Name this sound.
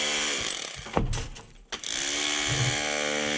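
rotary hammer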